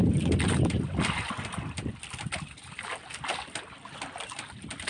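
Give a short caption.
Wind buffeting the microphone and water sloshing around a small fishing boat at sea, with scattered knocks and splashes.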